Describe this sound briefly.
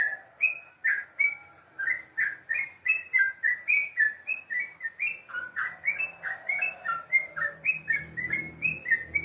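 Yellow-vented bulbul singing.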